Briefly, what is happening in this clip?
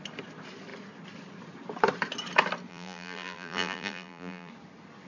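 Metal belt buckle clinking and knocking as the belt is handled in its gift box.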